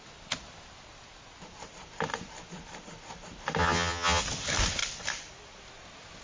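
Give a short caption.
Dry dead wood cracking and knocking as fallen branches are handled: a few single snaps.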